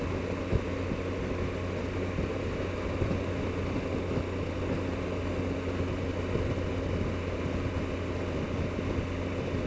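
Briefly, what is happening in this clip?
Triumph Explorer motorcycle's inline-three engine running at a steady pitch, with a constant rush of wind and road noise over it.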